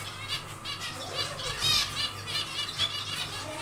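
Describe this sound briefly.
A colony of zebra finches calling: many short, nasal chirps and beeps overlapping continuously, with wing flutters as the birds move about the cage. A faint steady hum runs underneath.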